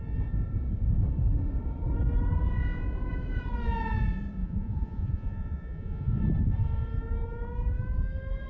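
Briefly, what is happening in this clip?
Small RC plane's electric motor and propeller whining in flight.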